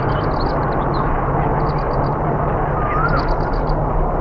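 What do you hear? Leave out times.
Birds calling.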